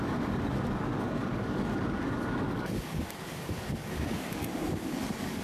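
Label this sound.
wind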